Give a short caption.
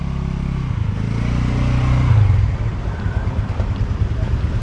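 Motorcycle engine running close by.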